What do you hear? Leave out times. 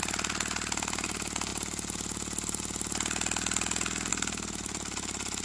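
A paper single-cylinder compressed-air engine running fast, puffing out of its paper exhaust pipe in a rapid, even chuffing.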